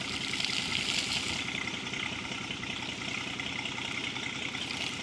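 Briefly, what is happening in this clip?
Air compressor engine running steadily while compressed air forces water and sludge up out of a borewell casing, with a hissing, splashing rush of air and water over the engine.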